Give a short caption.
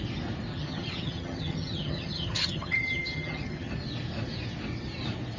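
Birds chirping in the background, many quick falling chirps in close succession, over a low steady hum.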